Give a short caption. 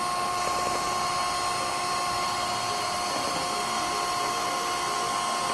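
Scarlett 180 W electric hand mixer running steadily at full speed with a high, even motor whine, its twin beaters whisking raw eggs in a plastic bowl and held clear of the bowl bottom.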